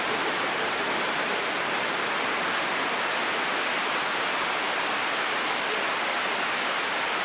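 Steady, even rush of distant ocean surf.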